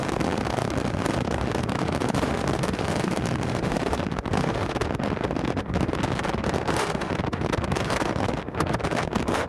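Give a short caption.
Steady rush of wind and road noise from a car travelling at high speed, about 120 km/h, with wind buffeting the microphone at the window.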